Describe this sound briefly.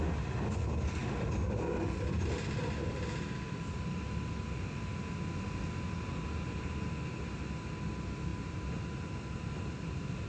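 Interior running noise of an Alstom Citadis X05 light rail tram pulling away from a stop and riding along street track.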